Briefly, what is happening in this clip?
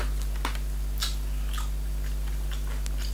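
Eating sounds from mutton biryani eaten by hand: scattered short wet clicks and crackles of chewing, lip smacks and fingers working the rice, over a steady low hum.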